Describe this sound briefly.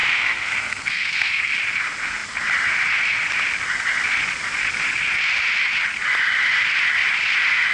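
Steady rushing noise of ocean surf breaking on a sandy beach.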